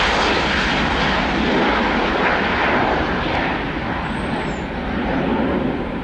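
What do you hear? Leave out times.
Jet airliner takeoffs.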